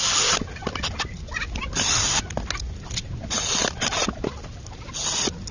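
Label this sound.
cordless drill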